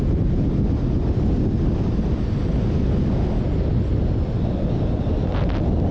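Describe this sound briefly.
Wind buffeting the microphone of a camera moving along a road: a loud, steady low rumble.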